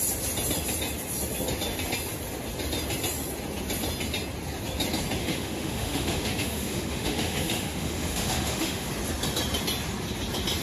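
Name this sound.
freight train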